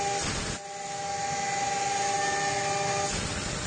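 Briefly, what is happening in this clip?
CNC router spindle running with a steady high whine while its bit routes letters into a wooden board.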